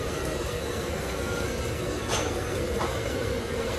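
Steady low rumble of restaurant kitchen background noise, with two faint light clicks about halfway through.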